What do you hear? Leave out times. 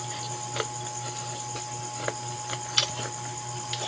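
Close-up mouth sounds of someone eating pansit noodles and fried daing (dried fish): irregular soft clicks and smacks of chewing, a few louder ones, over a steady low hum.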